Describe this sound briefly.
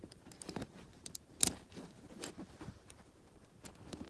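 Small plastic Lego bricks clicking and rattling as a mini Lego train model is handled and pressed together.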